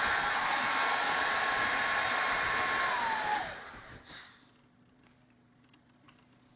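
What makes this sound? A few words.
hair dryer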